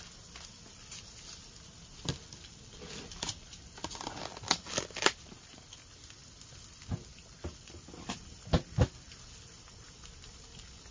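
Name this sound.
knocking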